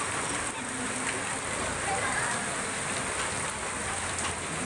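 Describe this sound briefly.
Steady rain falling on a wet concrete street, an even hiss throughout, with faint voices now and then.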